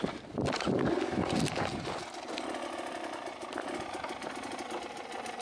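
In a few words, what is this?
dirt bike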